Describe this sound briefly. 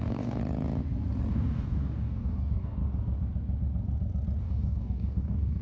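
Cruiser motorcycle engine running under way, heard from on the bike, its pitch rising and falling a few times as it pulls.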